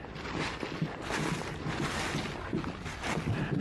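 Footsteps in dry fallen leaves and dead grass while climbing a steep bank: an uneven run of rustling, crunching steps.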